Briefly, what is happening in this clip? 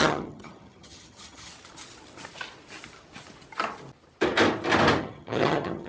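Goats knocking and bumping against the wooden boards of their pen: irregular thuds and knocks, a dozen or so, some sharp and loud.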